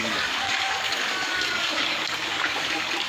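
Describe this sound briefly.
Steady trickle of running water.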